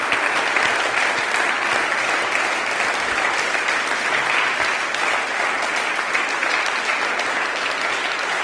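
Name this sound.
applause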